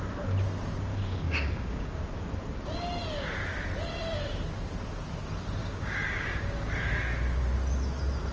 Maintenon, France - Magpies
Birds singing and general ambience in a semi-rural place.